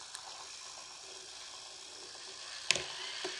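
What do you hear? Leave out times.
Small electric motor and gearing of an H0f narrow-gauge model locomotive whirring steadily as it runs along the track.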